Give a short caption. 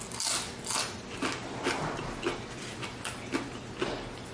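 Crunching as a tortilla chip with guacamole is chewed.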